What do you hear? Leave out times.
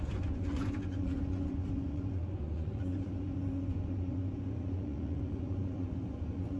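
Caterpillar 320C excavator's six-cylinder diesel engine running under load, heard from inside the cab, with a steady low hum and a higher tone that drops out and comes back as the machine digs, swings and dumps.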